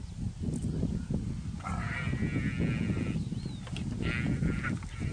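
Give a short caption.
Wild animals calling: short, high, wavering cries in about five bouts, over a steady low rumble.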